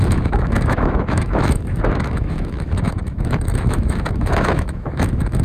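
Strong, gusty wind buffeting the microphone: a loud low rumble that swells and eases with each gust.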